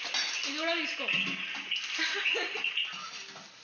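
A glass pot lid clinks as it is lifted off a pan of cut green peppers cooking in oil, with a steady hissing sizzle underneath and a sharp click about two seconds in. A voice is heard over it in the first half.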